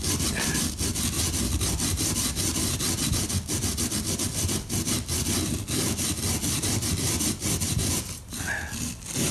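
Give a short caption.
Steel wool pad scrubbed rapidly back and forth along the edge of a stained glass panel: a steady rasping rub.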